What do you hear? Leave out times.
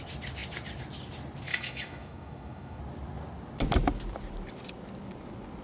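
Soft rubbing and rustling of hands handling a small card-shaped hand sanitizer spray.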